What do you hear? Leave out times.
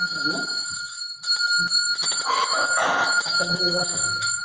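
A puja hand bell rung continuously, its steady ringing running through the whole stretch.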